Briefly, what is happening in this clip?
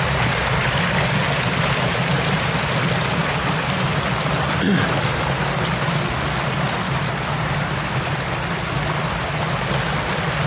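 Water running steadily down a narrow mossy channel over small stepped weirs, a continuous rushing trickle.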